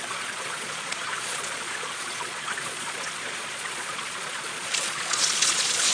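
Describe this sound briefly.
Flowing water, changing abruptly between takes.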